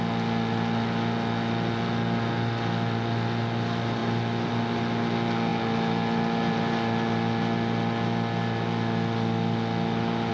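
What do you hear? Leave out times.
Outboard motor of a coaching launch running steadily.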